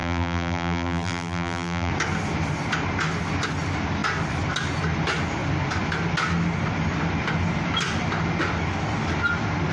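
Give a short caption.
A steady low rumble.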